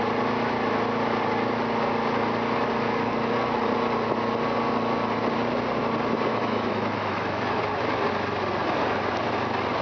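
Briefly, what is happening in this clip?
Arctic Cat 700 TRV ATV's single-cylinder four-stroke engine running at steady speed on a dirt trail, over a constant rushing noise.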